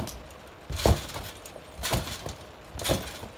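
Bouncing on a trampoline: repeated thumps of feet landing on the mat and springs, roughly one a second, the loudest about a second in.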